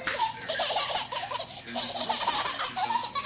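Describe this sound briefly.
Two toddlers laughing, giggling hard one laugh after another.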